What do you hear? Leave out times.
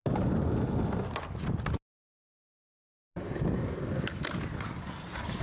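Skateboard wheels rolling on concrete, with sharp clacks as the board pops, lands and grinds along concrete ledges, in several short takes broken by abrupt gaps of silence.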